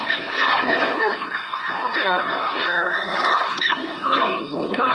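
A flock of birds calling, many short calls overlapping one another without a break.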